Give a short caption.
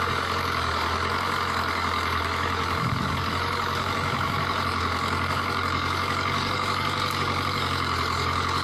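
New Holland 80-66S tractor's diesel engine running steadily under load as it pulls a disc plough through the soil.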